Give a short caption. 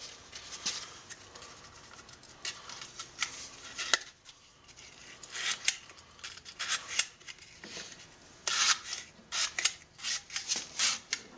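Stiff insulating slot papers being handled and pushed into the steel slots of an electric motor stator, with irregular crisp scrapes, rustles and clicks as the paper drags through the slots.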